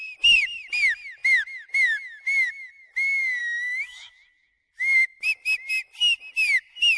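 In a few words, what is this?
whistle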